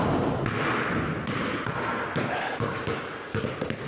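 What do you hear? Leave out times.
Basketballs bouncing on a concrete floor as they are dribbled and shot, a run of irregular sharp thuds, each with a long echo off the bare steel walls of a large empty barn.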